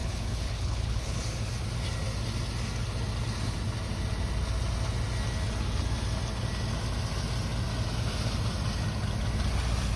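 John Deere 8820 combine harvesting soybeans close by: a steady, low diesel engine drone with the rushing noise of the machine's working parts over it, growing a little louder near the end as it draws nearer.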